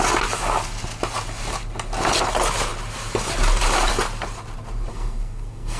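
Paper rustling and crinkling as a rolled art print and its thin protective paper layer are unrolled and handled, in several soft swishes.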